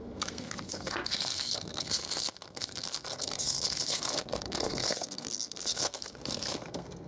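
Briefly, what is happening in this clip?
Foil wrapper of a baseball card pack being torn open and crinkled.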